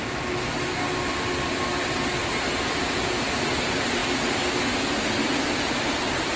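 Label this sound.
subway train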